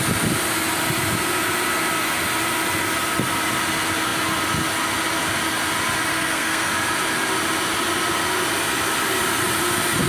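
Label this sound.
cutting torch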